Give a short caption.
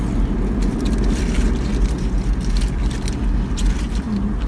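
Close-up chewing and biting of fast food, with wet mouth sounds and sharp crunches.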